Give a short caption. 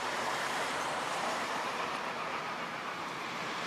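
Narrow-gauge passenger carriages rolling past slowly.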